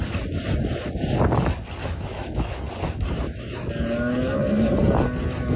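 Milk squirting from a camel's teats into metal bowls as it is milked by hand, a steady spray. From about three and a half seconds in, a camel gives a low, drawn-out moan lasting about two seconds.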